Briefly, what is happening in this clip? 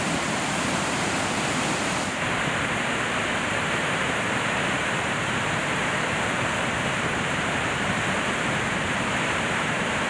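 Steady, loud rushing of Gullfoss, the broad multi-tiered waterfall on the glacial Hvítá river, heard at close range from the bank beside the churning falls.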